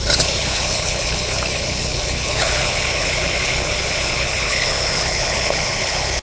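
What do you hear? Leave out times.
Onions and tomatoes sizzling steadily in hot oil in an aluminium pressure cooker as raw chicken pieces are dropped in, with a few light knocks from the chicken and utensils.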